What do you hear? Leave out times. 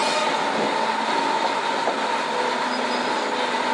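Sawmill machinery running steadily with a constant whine.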